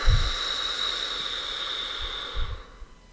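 A woman's long breath out, lasting about three seconds, with a soft low puff at its start and another near its end.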